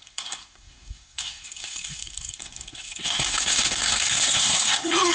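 Gravel bike riding down a long flight of steps: two sharp clicks about a second and a second in, then the tyres knocking down the steps and the bike rattling, growing louder, and crunching out onto loose gravel at the bottom. A brief falling squeal near the end.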